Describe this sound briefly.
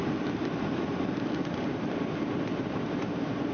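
Boeing 757 jet engines running steadily at low power as the airliner lines up on the runway, heard inside the cabin as an even drone with a low hum and no spool-up.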